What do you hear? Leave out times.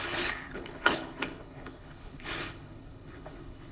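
Steel drill-bit-set accessories (hole-saw blades, bits and a hex adapter) clinking and clicking as they are handled and knocked against each other and the plastic case, with irregular metallic clicks, a few sharper than the rest, and a couple of brief scraping sounds.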